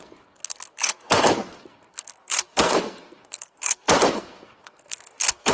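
Pump-action shotgun fired five times in steady succession, about one and a half seconds apart, each loud shot trailing off. Between the shots come the short sharp clacks of the slide being racked.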